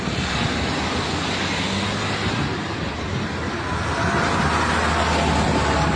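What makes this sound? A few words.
road traffic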